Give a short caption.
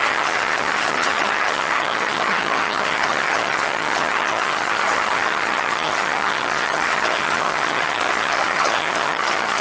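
Audience applauding.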